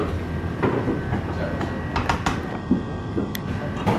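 Steady low mechanical hum with a few light clicks and knocks, as a spatula spreads pastry cream in a metal tray.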